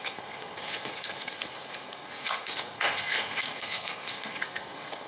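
A small deck of game cards being shuffled by hand: a run of quick card flicks and rustles, loudest about three seconds in.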